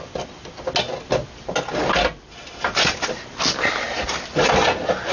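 Manual window regulator's steel arms and gear clanking and scraping against the door's inner frame as it is worked loose, in irregular knocks, the assembly hanging up as it goes.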